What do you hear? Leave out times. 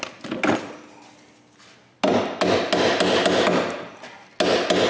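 Hand tools knocking on steel rear suspension parts. A few scattered knocks and clicks come first.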